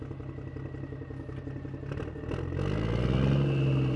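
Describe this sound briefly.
Electric motors and gearboxes of a Huina remote-control toy excavator running as the boom, arm and bucket work. The pitch rises and falls in long swells, over a higher whine that slides up and down.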